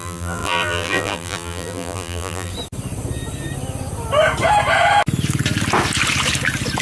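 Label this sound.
rooster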